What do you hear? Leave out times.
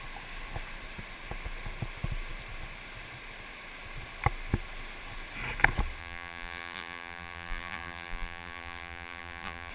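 Rushing whitewater of a class IV rapid, heard from a kayak in the rapid, a steady wash of water.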